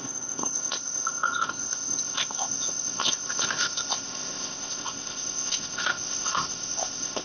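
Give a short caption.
Close-up hand-eating sounds: fingers working through rice and fried fish, and soft chewing and mouth noises, heard as scattered sharp clicks. Under them runs a steady high insect trill, like a cricket.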